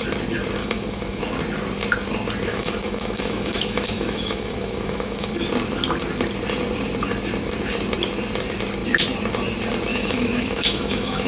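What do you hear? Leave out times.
Thin stream of water from a kitchen faucet trickling into a stainless steel sink.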